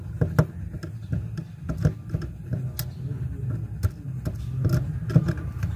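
Irregular small clicks and taps of a screwdriver and fingers working on a plastic Bluetooth speaker casing, over a steady low hum.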